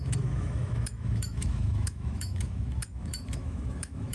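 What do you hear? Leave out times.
Zippo lighter being flicked open and snapped shut again and again.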